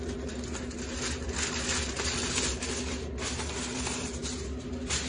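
Aluminium foil crinkling as it is peeled back off a tray, over the steady hum of a Rec Tec pellet grill's fan running at temperature.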